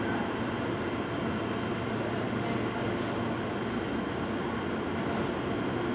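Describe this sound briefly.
R160 subway car with Alstom propulsion running at speed through a tunnel, heard from inside the car: a steady, loud noise of wheels on rail and running gear, with a faint steady tone from the traction motors.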